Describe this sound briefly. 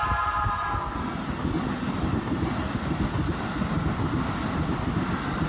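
Japanese railway level-crossing warning bell ringing in a steady, rapid repeating pattern.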